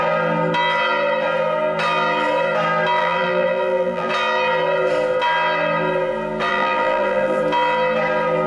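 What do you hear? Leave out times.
Swinging bronze church bells rung in full peal (a volée), their strokes following one another steadily and overlapping into a continuous ringing. This is the peal rung before Sunday service.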